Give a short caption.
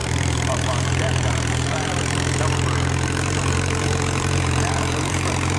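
Old farm tractor engine running steadily under load as it pulls a weight-transfer sled at a slow, even pace, with voices in the background.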